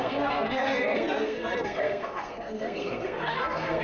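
Indistinct chatter of many people talking at once, with overlapping voices and no single clear speaker.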